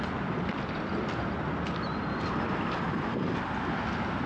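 Steady low rumble of urban outdoor background noise, with a few faint clicks and a brief louder rustle about three seconds in.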